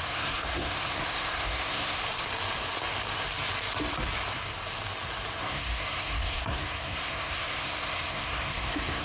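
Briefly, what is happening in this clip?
Mushrooms and tenderstem broccoli sizzling steadily in a non-stick wok, stirred with a spatula.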